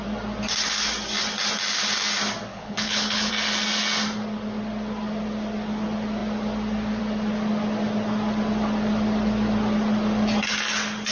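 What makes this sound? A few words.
welder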